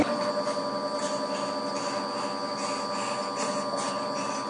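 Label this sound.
hum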